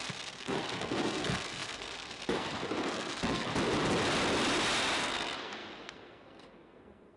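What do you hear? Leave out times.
A fireworks barrage: shells and comets firing in quick succession with dense bangs and crackle.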